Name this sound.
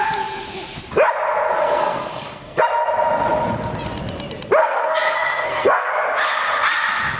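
dog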